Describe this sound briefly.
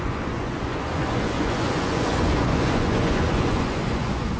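Ocean surf: waves breaking close to shore and washing up the beach.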